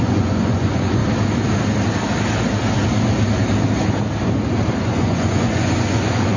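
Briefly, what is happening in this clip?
Steady road noise inside a car driving at highway speed: tyre noise on the road surface over a low, even engine drone.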